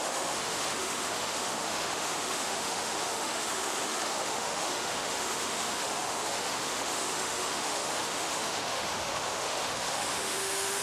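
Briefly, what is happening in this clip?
Onboard sound of an FX-79 flying wing in flight: a loud, steady rush of air over the airframe and microphone, with a steady drone from its motor and propeller underneath.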